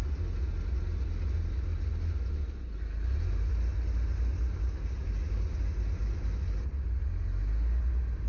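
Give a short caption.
The 1917 Hudson Super-Six's six-cylinder engine runs with a steady low drone as the open car drives along.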